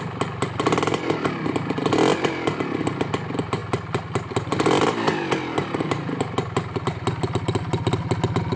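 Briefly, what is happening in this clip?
Honda H100S CDI's small two-stroke single-cylinder engine idling steadily, its exhaust note heard close at the chrome silencer.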